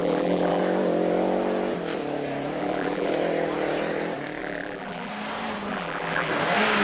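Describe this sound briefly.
Rally car engine running hard at high revs, its pitch shifting up and down.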